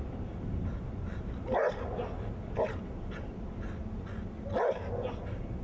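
Large black dog barking: two loud single barks about three seconds apart, with a softer short bark shortly after the first.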